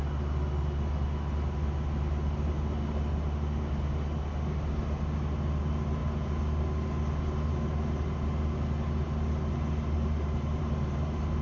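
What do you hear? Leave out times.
Land Rover Series 3 109's 2.25-litre four-cylinder petrol engine running as the truck drives along, a steady low drone with a faint steady whine above it.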